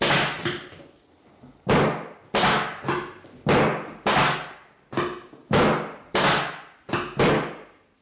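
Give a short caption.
Chiropractic drop table thudding again and again as the chiropractor thrusts on the mid-back.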